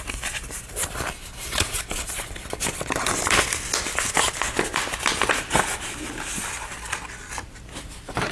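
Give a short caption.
Small paper envelope being torn and peeled open by hand.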